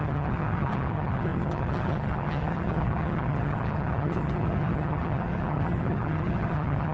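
Kitakyushu Monorail straddle-beam train running between stations, heard from inside the car: a steady, loud rumble of its rubber tyres on the concrete guideway together with the running gear, with faint scattered ticks.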